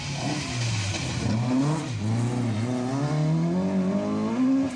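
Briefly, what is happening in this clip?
Rally car engine slowing for a tight left hairpin with short throttle blips on the way down.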